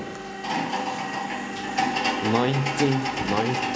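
A steady mechanical hum inside an elevator car, growing stronger about a second in. A person's voice speaks briefly over it near the end.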